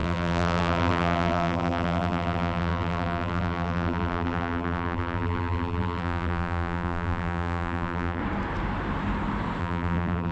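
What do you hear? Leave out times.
Road traffic: motor vehicles passing one after another.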